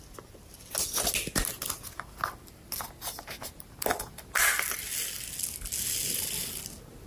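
Red strawberry-shaped squishy stress ball being torn open by hand, with a run of sharp snaps and clicks. Then comes a soft hiss for about two seconds as its beads spill out onto the slime.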